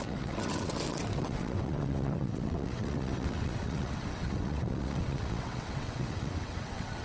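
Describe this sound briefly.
Stock exhaust of a Pontiac Solstice GXP's turbocharged 2.0-litre four-cylinder engine, revved in about six blips. Each rev rises quickly and falls slowly back down.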